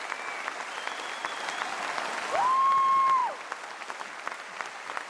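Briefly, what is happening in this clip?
Theatre audience applauding steadily.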